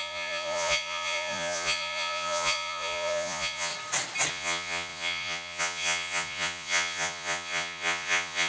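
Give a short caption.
Steam locomotive at work.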